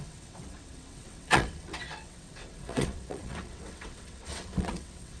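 A door and coat hangers being handled in a small room: a sharp knock about one and a half seconds in, then two more knocks and a few smaller clicks and rattles.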